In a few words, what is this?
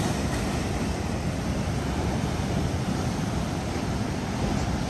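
ocean waves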